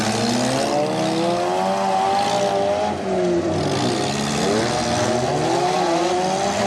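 Several four-cylinder demolition derby car engines revving, their pitch climbing, dropping and climbing again as the cars accelerate and reverse across the dirt, with a sharp knock near the end.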